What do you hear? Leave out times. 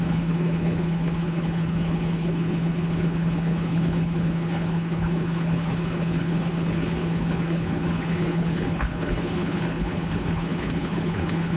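Boeing 737-800 cabin during taxi: its CFM56 engines at idle, heard as a steady low drone with a constant hum above it, unchanging throughout.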